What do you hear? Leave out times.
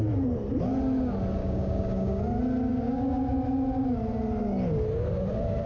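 FPV quadcopter's brushless motors and propellers, heard from the onboard camera.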